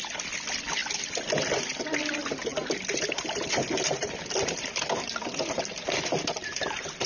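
Netted fish thrashing and splashing in shallow water while they are grabbed by hand, with water trickling and irregular sharp slaps; the loudest slaps come about a second in, about four and a half seconds in and near the end.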